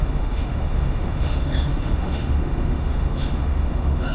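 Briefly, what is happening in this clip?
Outdoor morning bird chorus: small birds chirping in scattered short bursts.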